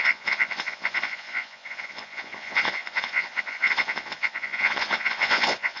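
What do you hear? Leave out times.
Mountain bike rolling fast over a gravel forest track: an unbroken, uneven clatter of tyres on gravel and the bike and camera mount rattling over bumps, thin and without bass.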